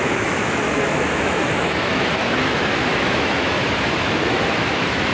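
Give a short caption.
Water falling in sheets down a row of wall fountains into a pool: a steady rush of splashing water.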